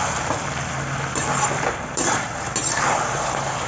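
Perforated metal ladle stirring chicken in thick masala in a metal kadai while it sizzles, with a few sharp clinks of the ladle against the pan around the middle. This is the bhuna stage, the chicken sautéed in its spices over medium heat.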